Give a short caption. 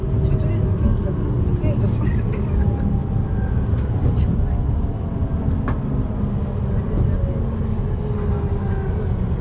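Inside an electric train braking to a stop: a steady rumble of wheels on the rails, with a motor whine of several tones that falls slowly in pitch as the train slows.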